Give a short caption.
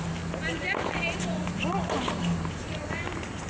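Tennis ball struck back and forth with rackets in a baseline rally on a hard court.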